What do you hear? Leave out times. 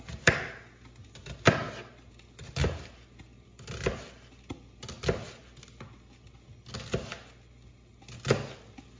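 Chef's knife chopping an onion on a plastic cutting board.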